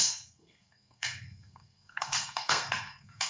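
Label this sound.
plastic switch housing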